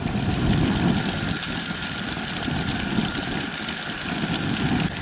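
White perch deep-frying in hot oil: a steady sizzling.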